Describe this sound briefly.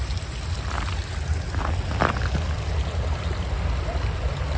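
A small open brook trickling among snow and stones, with a few footsteps crunching in the snow.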